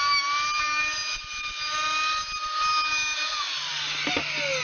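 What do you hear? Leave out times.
Handheld electric router running at high speed with a whine that dips slightly as the bit cuts into a wooden bowl ring.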